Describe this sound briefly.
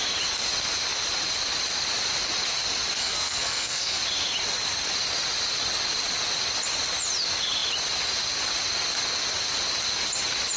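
Forest ambience.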